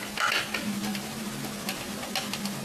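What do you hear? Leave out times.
Light plastic clicks and taps from a hinged plastic paint-set case being handled and its clear lid opened: about half a dozen separate clicks at irregular intervals.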